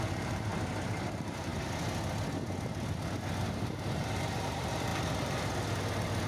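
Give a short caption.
Heavy diesel construction machinery running steadily, a loud low engine drone.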